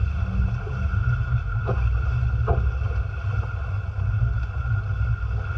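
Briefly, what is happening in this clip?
Wind buffeting the microphone and water rushing and splashing along the hulls of a folding trimaran sailing fast through chop.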